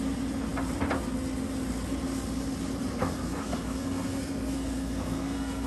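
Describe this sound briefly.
JCB 220 Xtra tracked excavator's diesel engine running steadily under working load, with a steady hum. Sharp knocks of rock against the steel bucket and tracks come a few times.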